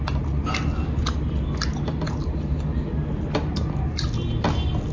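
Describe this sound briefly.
Close-miked chewing and biting of chicken biryani eaten by hand.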